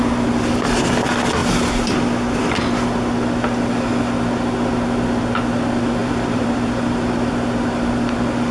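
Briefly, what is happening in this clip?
A steady low mechanical hum, like a fan or appliance motor.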